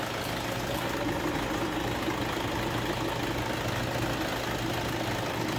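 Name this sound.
diesel engine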